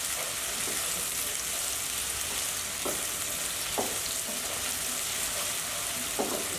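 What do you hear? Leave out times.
Chopped onions and whole spices sizzling in hot oil in a frying pan, being fried towards brown.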